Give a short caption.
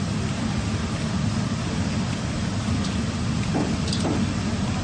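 Rubber-gloved hands kneading and slapping minced pork and water chestnut filling in a stainless steel bowl.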